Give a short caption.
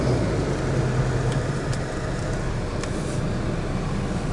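Steady road noise heard from inside a moving car: a low rumble of engine and tyres.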